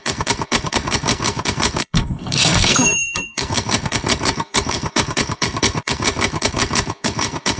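Manual typewriter typing, a rapid run of keystrokes. About two and a half seconds in, the carriage is returned with a sliding sweep and the bell dings once, then the keystrokes resume.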